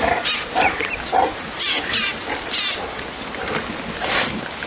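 A pride of lions, a lioness and her nearly year-old cubs, growling and grunting in short repeated bursts as they feed together on a young giraffe carcass.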